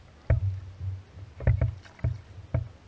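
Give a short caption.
Several irregular knocks and low thumps against a wooden canoe, picked up through the boat itself.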